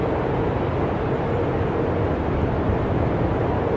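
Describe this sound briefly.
Blizzard wind blowing steadily, a low rushing noise.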